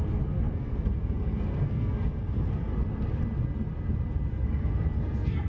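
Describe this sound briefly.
Jet airliner engines at takeoff power during the takeoff roll, heard from inside the cabin: a loud, steady rumble with a steady whine above it.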